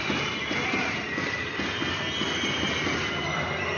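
Basketball arena during live play: steady crowd noise with high, wavering squeaks of sneakers on the hardwood court.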